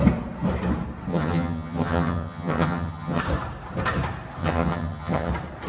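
English wheel rolling a sheet-metal panel back and forth between its wheels to stretch it into a curve. It makes a rumbling, scraping metal sound that swells with each pass, in a steady rhythm of a little under two passes a second.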